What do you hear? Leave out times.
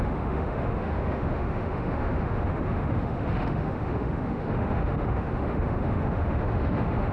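Steady wind noise buffeting the microphone on the open-air upper deck of a descending cable car. It is a deep, even noise, strongest in the low range.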